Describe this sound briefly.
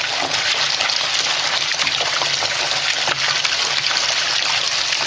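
Tap water running in a steady stream into a plastic paint roller tray, splashing over the tray, roller and paint scraper as they are rinsed of paint.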